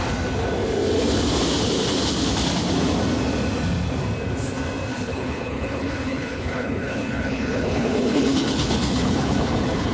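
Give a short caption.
Autorack freight cars rolling past at speed: a steady heavy rumble and clatter of steel wheels on rail, with thin high wheel squeal over it.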